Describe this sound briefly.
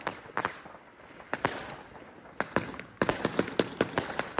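Fireworks going off in quick, irregular succession: a stream of sharp bangs from shots and bursts.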